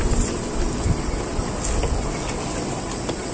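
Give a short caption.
Insects, crickets among them, chirping steadily in the background.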